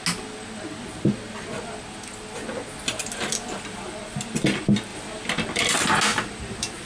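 Scattered sharp clicks and clinks of small metal tools handled on a repair bench. The two loudest come close together about two-thirds of the way in, followed by a short rustling burst.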